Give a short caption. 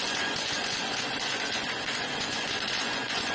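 MAG welding arc crackling and spitting steadily as an automatic welding lathe runs a circumferential seam around a rotating track roller.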